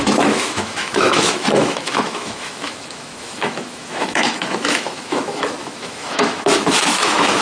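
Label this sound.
cardboard box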